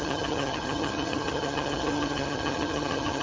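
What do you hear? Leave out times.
Hoover H-Wash 300 Plus front-loading washing machine spinning at 600 rpm: a steady hum with a few constant tones over a low rumble. The owner wonders whether the drum bearings already sound worn.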